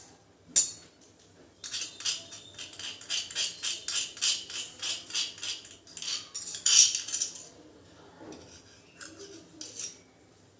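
Cardamom pods being crushed with a pestle in a small hand mortar: two sharp knocks, then quick, even pounding taps at about three a second for some six seconds, and a few more taps near the end.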